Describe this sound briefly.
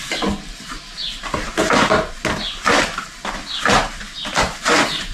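Long thin wooden rolling stick knocking and rubbing against a round wooden board as thin flatbread dough is rolled out, in quick, irregular taps and scrapes.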